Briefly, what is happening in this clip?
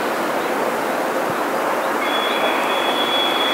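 Steady outdoor background noise of a railway station.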